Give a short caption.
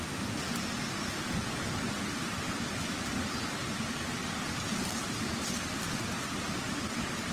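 Small wood-and-leaf fire crackling.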